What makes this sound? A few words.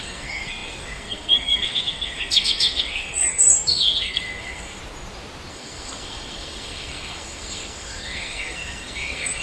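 bird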